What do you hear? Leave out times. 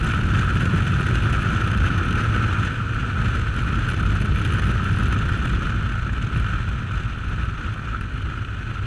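Motorcycle on the move at road speed: steady wind rush on the microphone over the engine's low drone.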